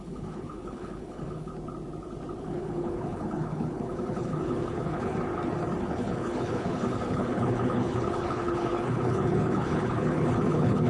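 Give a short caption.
Chinese metal percussion, a large gong with cymbals, ringing in one long sustained swell.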